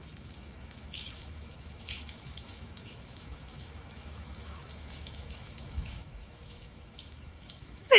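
Rain dripping and pattering lightly onto wet pavement, scattered small ticks over a soft hiss. Near the end comes one brief, loud sound that sweeps sharply up and down in pitch.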